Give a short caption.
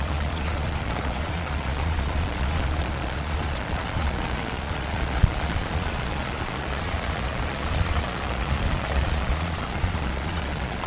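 Steady rain hiss with a low rumble on the microphone and occasional faint steps and rustles as the camera is carried through wet grass.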